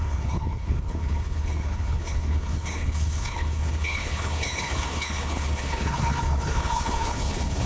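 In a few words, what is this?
freight train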